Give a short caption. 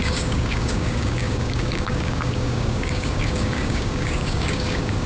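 Russian Blue cat eating canned salmon cat food off a hard surface, close up: many small wet clicks and smacks of licking and chewing. A faint steady hum runs underneath.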